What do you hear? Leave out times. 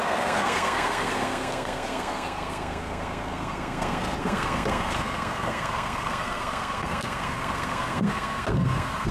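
Chrysler PT Cruiser's four-cylinder engine running as the car rolls up and stops.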